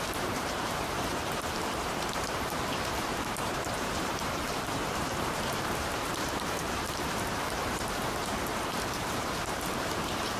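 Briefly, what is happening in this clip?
Steady rain falling: an even hiss with many sharp ticks of single drops scattered through it.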